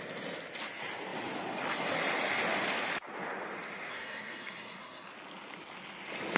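Small sea waves washing over a pebble shore, a steady rushing that stops abruptly about two and a half seconds in. A quieter airy hiss follows, with a few sharp crackles near the end.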